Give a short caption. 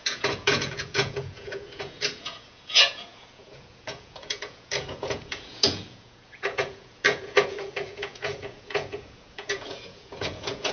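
Irregular clicks, taps and rustling as a green ground wire is worked through plastic wiring duct in an electrical control panel and fastened into a terminal block.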